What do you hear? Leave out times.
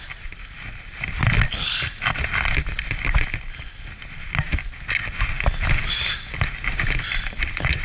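Skis hissing and swishing through deep, soft powder snow on a fast descent, with wind rumbling on the camera microphone. Irregular thumps run through it.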